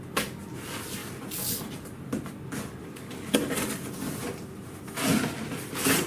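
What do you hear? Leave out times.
Cardboard laptop packaging being opened and handled: box flaps and the inner cardboard tray scraping, rustling and knocking, with the laptop drawn out of its foam sleeve.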